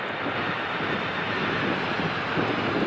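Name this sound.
jet airliner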